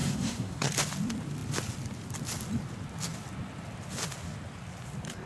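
Footsteps through dry corn stalk residue: faint, irregular crunches and crackles of the stalks and husks underfoot, a few every second.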